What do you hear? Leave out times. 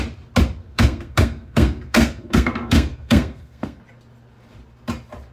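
Hammer blows on a boombox: a few scattered strikes.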